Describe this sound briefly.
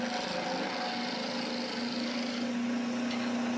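Wood lathe spinning a long wooden spindle while a hand-held turning tool cuts it: a steady motor hum under a rushing, scraping noise of the tool on the wood.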